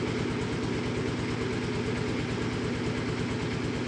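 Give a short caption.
A small river tour boat's engine running steadily while the boat cruises along, a constant low engine note with an even fast pulse and no change in level.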